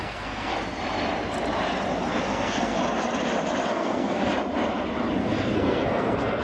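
English Electric Canberra PR9's twin Rolls-Royce Avon jet engines in a steady roar as the aircraft flies past low and banks away, growing a little louder through the pass, with a faint falling whine near the start.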